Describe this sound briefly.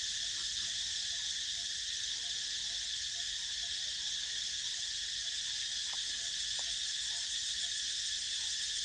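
Steady, unbroken chorus of insects with a high, even drone.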